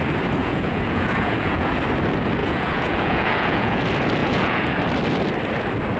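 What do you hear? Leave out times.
Loud, steady jet noise from an F-35B Lightning II's single Pratt & Whitney F135 engine: a dense low rumble with hiss above it.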